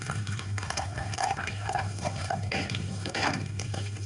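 Wooden spatula scraping wet ground coconut paste out of a steel mixer jar into a cloth-lined strainer, with light scrapes and taps against the metal and the paste slopping into the strainer.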